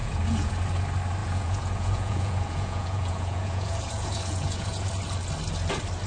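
Kitchen tap running steadily onto vegetables in a sink as they are rinsed by hand, over a steady low hum. A sharp click about five and a half seconds in.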